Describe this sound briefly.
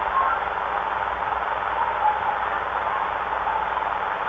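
Security-camera audio at night: a steady whirring hum from an outdoor AC unit that drowns most other sound, with a few faint, short sounds rising above it now and then.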